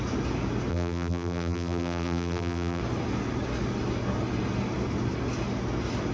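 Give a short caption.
Steady low machine hum, with a few faint clicks and knocks from hand work on the engine.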